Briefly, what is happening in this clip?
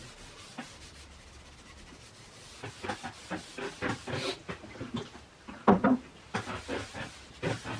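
Cloth rag rubbed back and forth in quick strokes over a bare solid cedar board, wiping on an oil finish, with short pauses between runs.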